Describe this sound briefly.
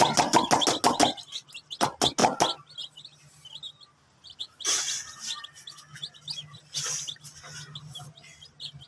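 Baby chicks cheeping in scattered short, high calls.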